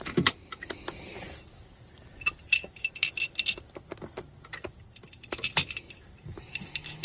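Clicks, taps and small clinks of hard plastic being handled: the cap coming off a boat engine's coolant reservoir and a coolant freeze-point tester being put into it. There is a short hiss about a second in.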